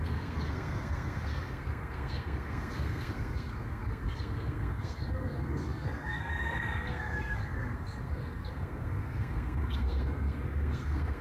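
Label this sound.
bird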